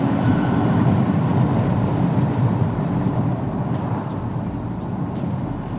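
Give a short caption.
Supercharged 5.6-litre V8 of a 2004 Nissan Titan accelerating, heard from inside the cab, with the whine of its Vortech V2 centrifugal supercharger.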